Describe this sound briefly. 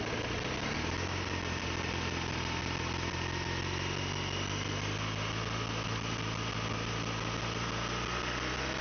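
BMW R1200RT's boxer-twin engine running under way.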